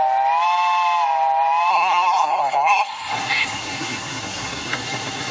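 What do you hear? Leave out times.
Narrow-gauge steam locomotive approaching with its carriages.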